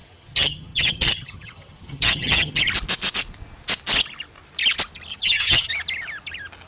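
Caged budgerigars chirping: a run of short, sharp calls, some with quick warbling glides in pitch.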